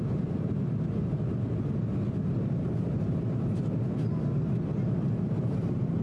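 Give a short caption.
Steady cabin roar of an Airbus A330-300 in flight, engine and airflow noise heard from a passenger seat, with most of the sound low and even.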